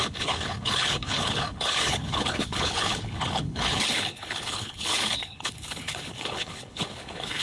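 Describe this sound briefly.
Hands scraping and packing wet slush into the gaps between blocks of lake ice.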